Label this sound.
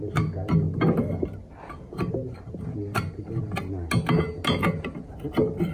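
hammer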